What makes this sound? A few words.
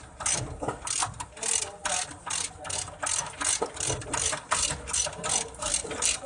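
ratchet wrench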